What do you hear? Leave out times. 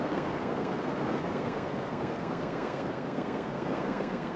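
Steady rushing cabin noise of a Grumman light single-engine airplane in cruise flight: engine and airflow blend into an even hiss with no distinct engine tone or other events.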